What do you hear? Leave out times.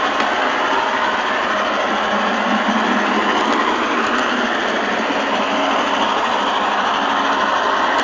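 Model train running along the track, its small motor and wheels making a steady running noise close to the camera riding on it.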